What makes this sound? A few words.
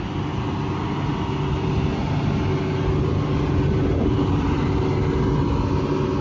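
excavator engine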